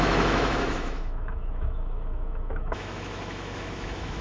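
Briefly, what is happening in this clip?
Narrowboat's diesel engine running steadily under way, an even low drone.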